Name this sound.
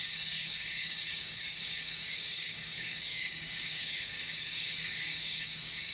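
hiss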